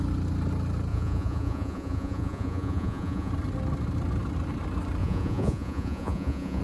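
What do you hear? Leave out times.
Vehicle engine running under load as it climbs a narrow uphill road. Its note shifts a few times.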